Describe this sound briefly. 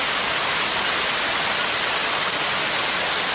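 Steady rain falling, an even hiss of many drops.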